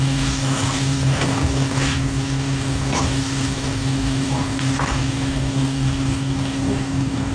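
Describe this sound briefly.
Pork frying with a sizzle in a metal wok while a metal ladle stirs and scrapes it, with irregular clinks of the ladle against the pan over a steady low hum.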